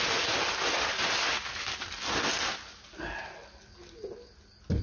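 Bubble wrap and plastic packaging crinkling and rustling as they are handled and pulled away, for about the first two and a half seconds. Then quieter handling, with one sharp knock near the end.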